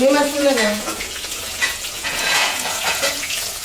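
Hissing kitchen noise with light clinks and clatter, swelling briefly about two and a half seconds in, with a short hummed voice-like note in the first second.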